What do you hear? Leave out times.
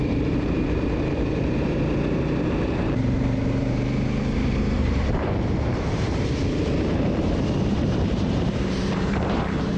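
Honda CRF1000L Africa Twin's parallel-twin engine running under way, with wind and road noise.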